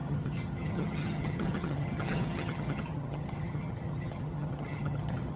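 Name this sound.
bus engine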